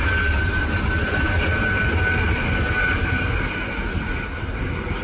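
Airbus A220-300's Pratt & Whitney PW1500G geared turbofans at takeoff power on the takeoff roll: a loud jet roar with a high, steady whine, fading gradually as the aircraft pulls away down the runway.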